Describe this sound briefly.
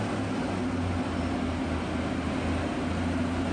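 Class 142 Pacer diesel multiple unit pulling away along the platform, with high ringing tones from the wheels and a cluster of high tones shortly before a break in the sound. After the break.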